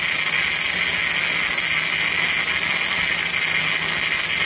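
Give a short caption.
MIG/MAG gas-shielded welding arc laying a continuous bead on steel, running loud and steady without a break.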